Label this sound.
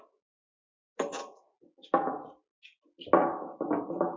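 pipe cutter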